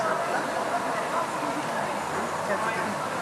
tondatei.de: schrebergarten köln-niehl - tondate.de schrebergarten köln-niehl
kleingartenanlage, fußballplatz, leute, vögel